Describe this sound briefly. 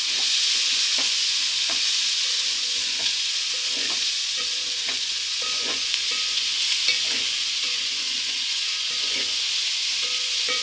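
Chopped vegetables sizzling in butter in a metal pot as a wooden spatula stirs them, scraping and knocking against the pot at intervals.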